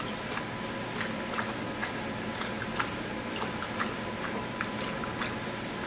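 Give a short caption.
Pug lapping water from a stainless steel bowl.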